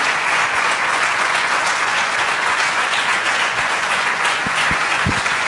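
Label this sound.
applause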